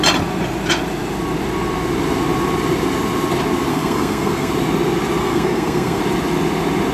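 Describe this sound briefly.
Old Hitachi hydraulic crawler excavator working under load, its diesel engine running steadily while it digs and loads soil, with a thin whine that comes and goes. A few sharp knocks stand out.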